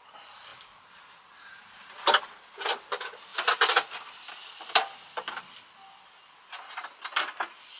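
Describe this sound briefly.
Irregular clatter of a gas hob being worked loose and lifted out of a worktop: sharp clicks, knocks and short rattles of metal parts being handled, in bursts with short quiet gaps between them.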